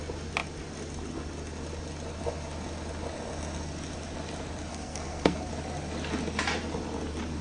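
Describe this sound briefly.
Hornby J94 OO gauge model tank engine crawling very slowly with coal wagons: a steady low hum and faint crackly hiss.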